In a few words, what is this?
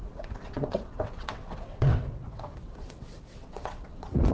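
steam iron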